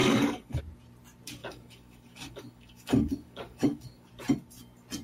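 Paper liner crinkling as it is peeled off a steamed cake, in a short burst at the start. It is followed by a scattered series of soft taps and knocks from handling it on a wooden table.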